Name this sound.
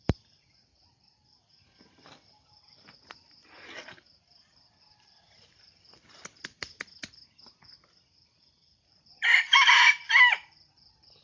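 junglefowl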